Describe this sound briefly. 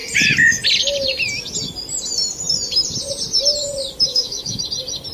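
Several birds singing and chirping together, a dense mix of quick chirps, trills and rapid repeated notes.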